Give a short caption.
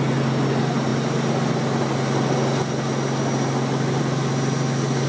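Robinson R44 Raven helicopter running, heard from inside the cabin: a steady, loud drone of piston engine and rotors with a strong low hum.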